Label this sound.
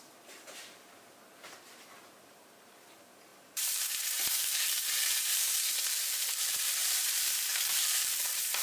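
frying food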